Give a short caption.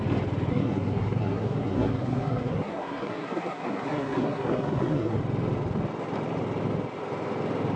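Small-engine vehicle driving across a grassy field track, its engine running steadily.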